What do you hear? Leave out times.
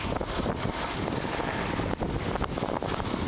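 Wind rushing over the microphone of a snowboarder riding fast downhill, with the steady hiss and scrape of the board sliding on packed snow.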